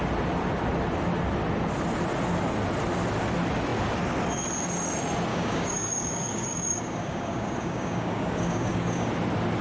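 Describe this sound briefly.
NJ Transit bilevel passenger coaches rolling past at a station platform: a steady rumble of wheels on rail with a low hum.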